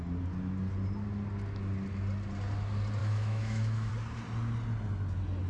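City street traffic: a vehicle engine running close by with a steady low hum, and a car passing about two and a half to three and a half seconds in.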